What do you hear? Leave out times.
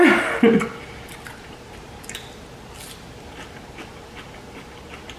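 A person chewing food close to the microphone: faint, scattered mouth clicks.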